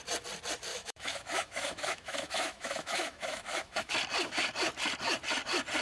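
Bow saw cutting through a log by hand, in rapid, even back-and-forth strokes, about four or five a second, each stroke a rasping scrape of the teeth in the wood.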